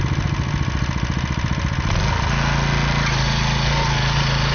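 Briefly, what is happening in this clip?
Yanmar MT3e mini tiller's small petrol engine running as its tines dig into dry soil.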